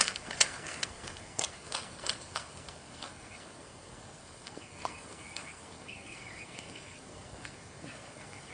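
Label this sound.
footsteps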